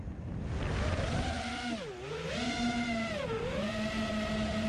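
FPV quadcopter's electric motors whining, the pitch sagging and climbing twice with throttle changes before holding steady, over a rush of wind noise on the drone's own microphone.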